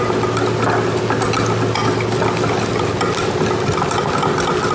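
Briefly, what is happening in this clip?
A metal utensil stirring a thick cocoa glaze in a small glass bowl: a run of light irregular clicks and scrapes against the glass.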